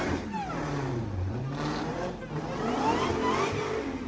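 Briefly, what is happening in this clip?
Dodge Challenger engine revved hard again and again during a burnout.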